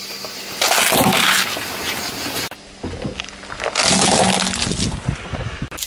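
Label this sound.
object crushed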